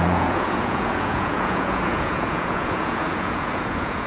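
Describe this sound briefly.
Steady outdoor background noise, like distant road traffic.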